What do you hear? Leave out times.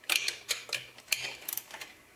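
Hand ratchet clicking in several short runs of sharp clicks as the throttle body bolts, already bottomed out, are given a final eighth of a turn.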